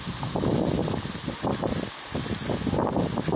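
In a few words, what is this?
footsteps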